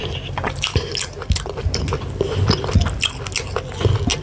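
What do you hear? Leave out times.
Close-miked eating sounds: chewing with a dense run of wet mouth clicks and smacks as fufu is eaten with ogbono and ewedu soup.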